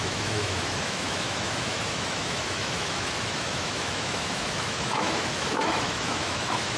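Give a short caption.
A steady rushing hiss throughout.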